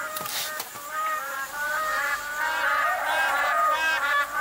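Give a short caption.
A flock of birds calling.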